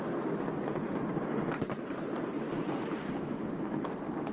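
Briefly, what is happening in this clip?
New Year's fireworks going off all around at once: rockets, aerial shell bursts and firecrackers. The result is a continuous dense din of crackling and explosions, packed with many sharp bangs and no pause.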